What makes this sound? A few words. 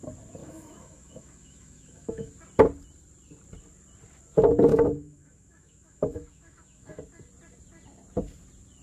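chicken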